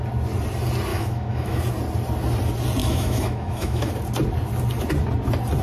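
Cardboard shipping box being worked open by hand: scraping and rubbing of cardboard and packaging, with a few light knocks in the second half, over a low steady hum.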